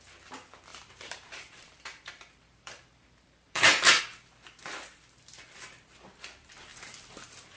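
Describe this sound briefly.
A utility knife working at a roll of self-adhesive sandpaper.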